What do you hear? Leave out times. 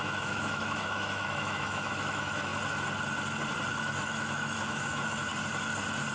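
Pillar drill press running, its bit drilling through a steel strip: a steady motor-and-gear whine over a low hum.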